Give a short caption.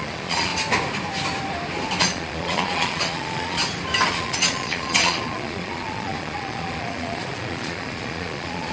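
Steady noise at a steel teppan griddle where okonomiyaki cabbage mounds are cooking.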